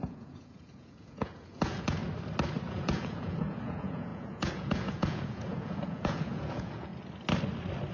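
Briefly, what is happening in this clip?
Fireworks display: scattered sharp bangs.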